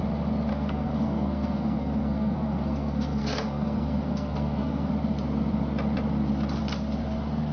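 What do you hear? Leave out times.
Kubota mini excavator's diesel engine running steadily while its hydraulic tree shear cuts branches, with scattered sharp cracks and snaps of breaking wood.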